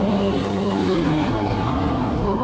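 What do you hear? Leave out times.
Dirt bike engine being ridden.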